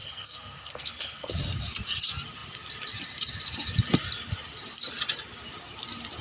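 A small bird chirping in short high notes about every second. Between the chirps come light clicks and knocks as a knife and fingers work at the aluminium edge and latches of an instrument flight case.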